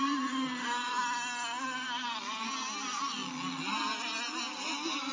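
Several racing RC powerboats running flat out at once, their overlapping high-pitched engine notes wavering up and down in pitch.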